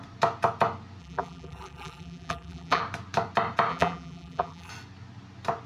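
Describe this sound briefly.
Kitchen knife chopping garlic cloves on a wooden cutting board.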